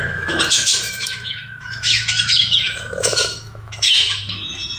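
Small birds chirping in short, high bursts, with a few thin whistles near the end. About four seconds in there is one short, loud sip from a coffee mug.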